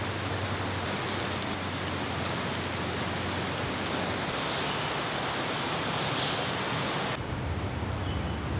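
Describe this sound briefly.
Steady rushing of a river.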